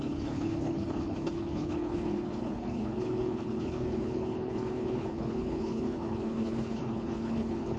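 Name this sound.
bus engine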